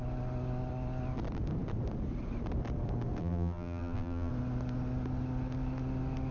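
Benelli TNT 300's parallel-twin engine at a steady high-speed highway cruise, a steady drone whose pitch creeps slowly upward. Starting about a second in, rough rushing noise with scattered clicks covers it for about two seconds, then the drone comes back.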